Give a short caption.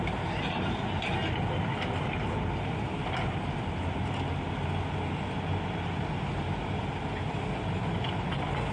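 Diesel excavator and dump truck engines running steadily, with irregular clanks and knocks as the excavator bucket tips rocky soil into the steel dump truck bed.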